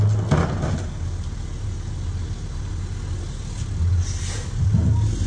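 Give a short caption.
Rear-loader garbage truck's engine and body rumbling steadily while it drives, heard from inside the hopper.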